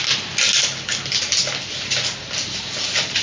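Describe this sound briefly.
Cookware being handled: a sharp knock.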